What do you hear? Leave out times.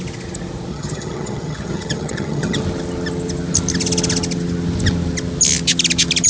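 Several hummingbirds at close range: their wings hum in steady tones that shift in pitch as birds come and go, broken by bursts of rapid, very high squeaky chatter.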